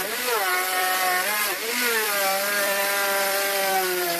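Handheld electric router running as it cuts a decorative profile along the edge of a wooden window frame with a half-inch bit. It gives a steady high motor whine whose pitch dips briefly now and then as the bit takes load in the wood.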